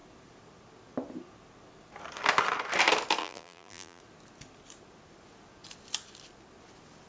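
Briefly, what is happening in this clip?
Plastic packaging of dried porcini mushrooms crinkling and crackling as it is handled and opened, in several stretches, with a few single light knocks of things being set down.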